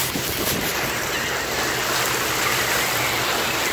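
Wind on the microphone over water washing against jetty rocks, a steady noisy rush with a faint low hum beneath it.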